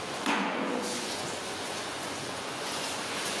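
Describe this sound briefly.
Rice tipped from a metal tray into a large metal cooking pot over a wood fire.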